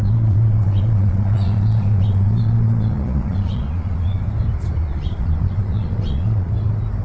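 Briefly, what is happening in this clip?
Small birds chirping now and then, short high calls scattered throughout, over a steady low hum.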